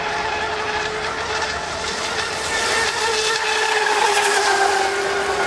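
Battery-powered electric RC speedboat running flat out across the water, its motor giving a steady high whine over the hiss of the hull. The whine grows louder from about halfway through as the boat comes past close by.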